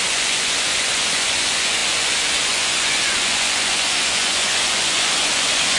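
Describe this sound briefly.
Rushing water of a waterfall.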